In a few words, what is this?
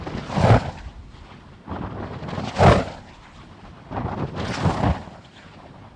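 RC glider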